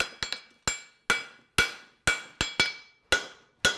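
Farrier's hammer striking hot steel bar stock on a steel anvil, about two blows a second with a few quick double strikes, each followed by a short metallic ring from the anvil, as material is localized for a horseshoe.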